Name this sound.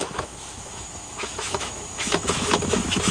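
cardboard box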